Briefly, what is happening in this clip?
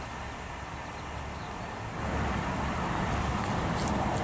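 Distant road traffic: a steady hiss.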